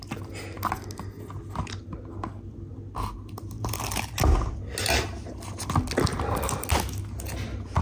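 A diecast model's cardboard box, in a clear plastic sleeve, handled and turned over in the hands: faint clicks at first, then from about four seconds in a run of sharp crackles and crinkles.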